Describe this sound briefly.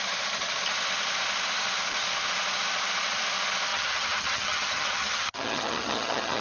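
Metal-working lathe running steadily, turning a PVC cylinder that is being grooved into wheel blanks.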